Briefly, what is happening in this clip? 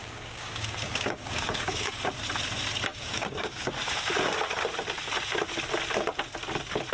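Stones crunching and cracking under heavy earthmoving machinery, over a steady diesel engine hum.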